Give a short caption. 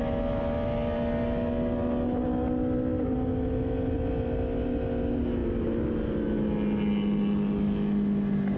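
Sport motorcycle engine heard from the rider's seat, its note rising and falling as the bike accelerates and backs off through the bends.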